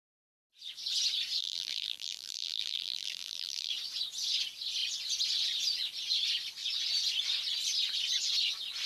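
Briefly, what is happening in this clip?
Dense chorus of many small birds chirping without a break.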